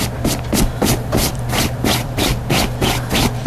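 Baby sucking and gumming a soft teething biscuit, a rhythmic run of short wet smacks about three times a second.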